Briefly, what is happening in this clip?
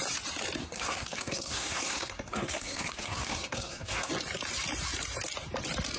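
Hands rustling and crinkling packing material, shredded paper filler and plastic bubble wrap.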